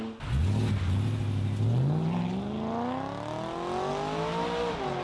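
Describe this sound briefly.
Sports-car engines accelerating hard, cut together from separate clips. A BMW M3 F80's twin-turbo straight-six revs up and drops back through gear changes.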